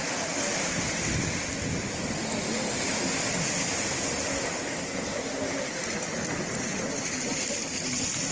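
Steady hiss of small waves washing on the shore, with the faint drone of a Yamaha VX110 Sport WaveRunner jet ski's engine as it speeds away across the water.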